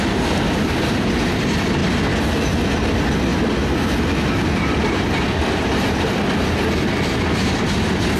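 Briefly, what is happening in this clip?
Multi-unit diesel-electric freight locomotives passing close by, their engines rumbling with a whine that drops in pitch as they go by. The freight cars follow, rolling past with the clatter of wheels over the rail joints.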